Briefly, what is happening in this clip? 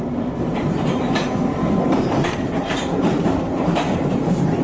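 Bakerloo line tube train (1972 Tube Stock) running along the track: a steady rumble of wheels on rails with frequent clicks and clacks over rail joints.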